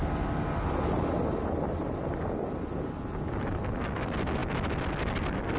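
Wind buffeting the microphone on a rigid inflatable speedboat running fast, with its engine and rushing water underneath. From about halfway, quick crackling hits join in as the hull slaps the water and spray flies.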